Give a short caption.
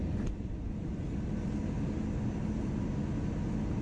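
Jet airliner cabin noise on low final approach: a steady, loud rumble of the jet engines and airflow past the fuselage, heard from a window seat over the wing.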